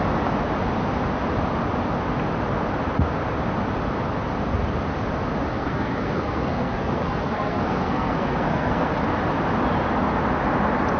Soundscapes > Urban
AMBUrbn-XY Zoom H4e City center in the evening SoAM Sound of Solid and Gaseous Pt 1 Calmly evening
street, street-noise, traffic